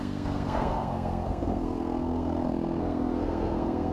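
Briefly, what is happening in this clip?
Benelli TNT 125's single-cylinder four-stroke engine running through an aftermarket Werx decat exhaust with a dB killer, with wind rush early on. It holds steady cruising revs.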